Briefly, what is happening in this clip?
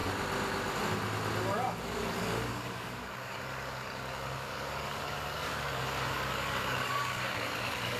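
Cummins 5.9 diesel engine of a 1992 Blue Bird school bus running as the bus is driven, heard from the cab.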